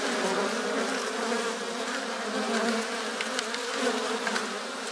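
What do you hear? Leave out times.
Many honey bees buzzing close up at a hive entrance, a steady hum.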